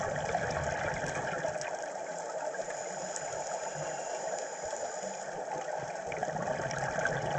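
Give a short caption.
Scuba breathing heard underwater.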